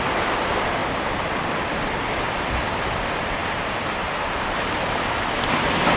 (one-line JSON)
{"title": "東河村, Donghe Township - Sound of the waves", "date": "2014-09-06 12:59:00", "description": "Sound of the waves, Rocky shore, Very hot weather\nZoom H2n MS+ XY", "latitude": "22.96", "longitude": "121.30", "altitude": "5", "timezone": "Asia/Taipei"}